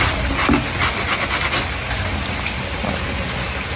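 Scrub brush rubbing a wet fabric makeup bag in short strokes, with one sharp knock about two-thirds of a second in. After that the strokes stop and an even patter like dripping water or rain is left.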